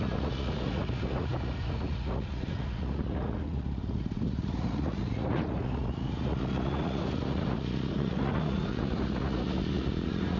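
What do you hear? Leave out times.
Honda CB650R's inline-four engine running under way, its note rising and falling with the throttle, over steady wind rush.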